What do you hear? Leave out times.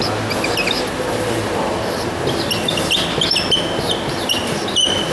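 Whiteboard marker squeaking against the board as equations are written.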